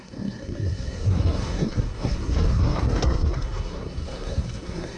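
Mountain bike rolling down a dry, rocky trail: tyres crunching over stones and dry leaves, with scattered knocks and rattles from the bike over the bumps.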